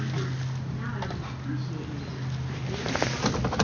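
Honda D15 four-cylinder engine idling with a steady low hum, heard from inside the car; the engine is skipping and down on power from a bad wiring harness. A few clicks come near the end.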